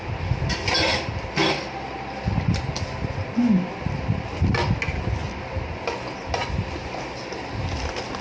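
Close-up eating sounds: chewing shawarma, with a few sharp clinks of tableware being handled, loudest about one and one and a half seconds in and again about four and a half seconds in, and smaller clicks between.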